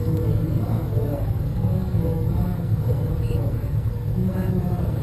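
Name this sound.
car engine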